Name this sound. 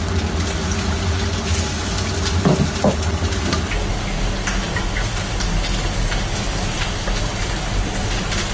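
deep frying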